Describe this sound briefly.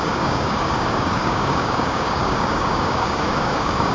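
Waterfall plunging into a pool: a steady, even rush of falling water.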